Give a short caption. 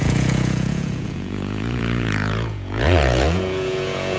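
Motocross dirt bike engine running.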